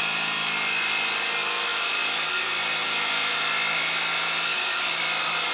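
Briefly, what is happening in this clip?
Electric palm sander running steadily while pressed against a wall sheathing panel, an even motor hum with a sanding hiss.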